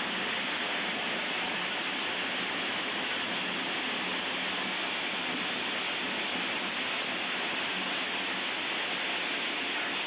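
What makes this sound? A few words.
train horn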